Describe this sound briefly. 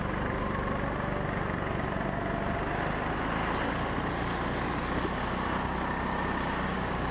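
A go-kart's small petrol engine heard from on board, its pitch rising and falling as the driver accelerates and lifts through the corners.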